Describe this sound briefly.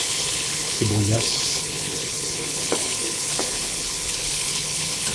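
Pork ribs sizzling in hot oil in a stainless steel pot with sautéed garlic, tomato and onion.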